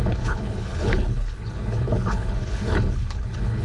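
Wind buffeting the action camera's microphone on a racing eight under way, with the knock of the oars in their gates and the splash of the blades coming once each stroke, about every two seconds.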